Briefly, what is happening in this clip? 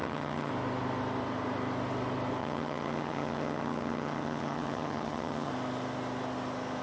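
Detroit Diesel engine powering a Frick circular sawmill, running steadily with a constant low hum.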